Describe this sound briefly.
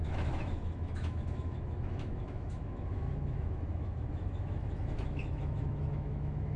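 Scania L94UA city bus driving, heard from inside the passenger cabin: a steady low diesel engine drone with scattered rattles and clicks from the bodywork.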